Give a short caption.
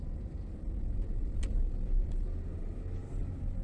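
A motor vehicle driving along a road.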